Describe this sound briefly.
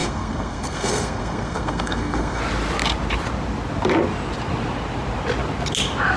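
Scattered sharp clicks, taps and light rustles of hands handling a small wooden slatted crate and its cardboard packaging.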